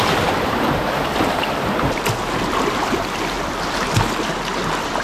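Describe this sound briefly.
Fast river water rushing around a small inflatable pontoon boat in whitewater, a steady loud rush with a few light knocks and some wind on the microphone.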